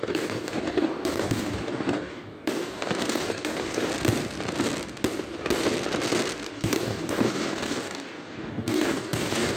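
Aerial firework shells bursting in quick succession, a rapid run of bangs that eases off briefly about seven and a half seconds in and then picks up again.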